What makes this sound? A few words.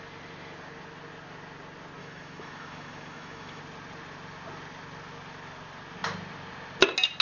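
engine parts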